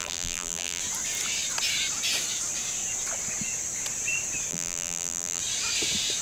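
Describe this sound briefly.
Mangrove ambience: a steady high-pitched insect drone with scattered bird calls.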